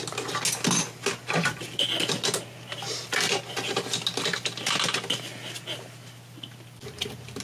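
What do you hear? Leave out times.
Small clicks, taps and rustles of hands doing electrical wiring: a small screwdriver working terminal screws and insulated wires being handled and routed in nitrile-gloved hands, in irregular clusters. A faint low steady hum runs underneath.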